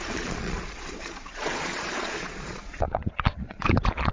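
Wind and sea noise on an open boat, then, about three seconds in, a sudden change to the muffled splashes and knocks picked up by an underwater camera in the sea.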